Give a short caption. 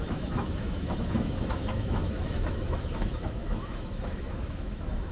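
Escalator running: a steady low mechanical rumble with many light clicks.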